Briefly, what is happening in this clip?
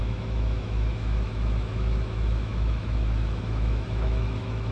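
Excavator's diesel engine running with a low, unevenly throbbing rumble and a faint steady whine.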